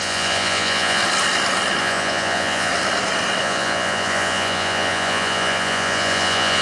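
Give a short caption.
Mainline diesel locomotive running as it approaches with its train, growing steadily louder, with a steady high whine over the engine sound.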